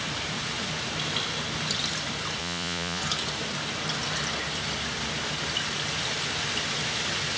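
Diesel trickling steadily from a small plastic bottle into the oil fill hole of a 2 hp Briggs & Stratton crankcase, a little poured in to flush out the old, fuel-thinned oil.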